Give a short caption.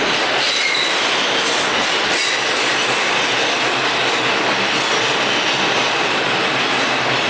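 New York City Subway train running past on the rails.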